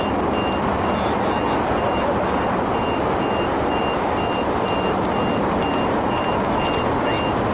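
Steady distant roar of a Boeing 747-8F's four GEnx jet engines as the freighter climbs away. Over it, a vehicle's reversing beeper sounds in a steady run of short beeps, a little over two a second.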